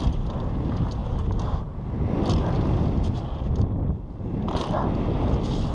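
Wind rushing over a helmet camera's microphone while a downhill mountain bike rides fast down a dirt trail, with tyre rumble on the dirt and several sharp clacks from the bike.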